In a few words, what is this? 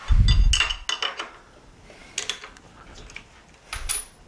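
metal tools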